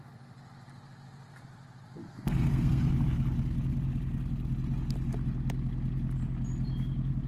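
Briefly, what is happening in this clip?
Jensen Interceptor's 7.2-litre V8 running, first faintly at idle.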